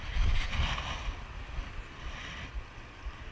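Wind rumbling on a body-worn microphone, with a loud thump about half a second in and a hiss that swells and then fades over the next couple of seconds, as a fishing rod is swung through a cast.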